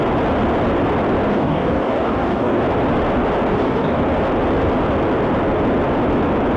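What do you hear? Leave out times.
Interior running noise of a Moscow Metro 81-717.5M 'Nomernoy' car travelling through a tunnel: a loud, steady noise of wheels on rails and running gear. It neither rises nor falls.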